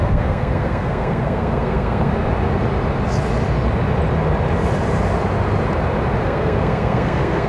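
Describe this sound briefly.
Boeing 737-700's CFM56-7 turbofan engines running steadily at low power as the jet taxis away: an even rumble and rush with a faint steady high whine.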